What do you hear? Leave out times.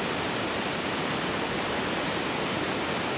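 Waterfall: falling water rushing in a steady, unbroken roar of even loudness.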